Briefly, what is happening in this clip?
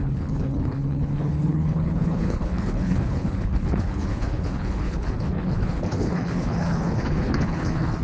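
Motorcycle engine running at a fairly steady speed while riding, its pitch shifting only slightly, with wind rushing over the microphone.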